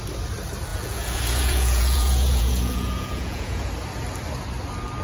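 A car driving past close by over the crossing: engine and tyre noise with a deep rumble that swells to its loudest about two seconds in and then fades, over steady traffic noise.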